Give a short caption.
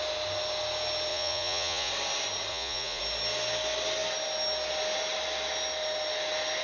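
A steady whine holding one pitch, wavering slightly now and then, over a constant hiss.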